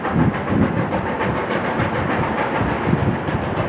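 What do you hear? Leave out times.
Narrow-gauge steam train passing along a hillside: steam hiss and exhaust from the locomotive mixed with the wheels of the passenger cars clicking over the rail joints.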